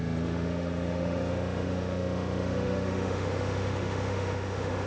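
Kawasaki Mule utility vehicle's engine running steadily as it drives, heard from on board, with the pitch easing down a little near the end.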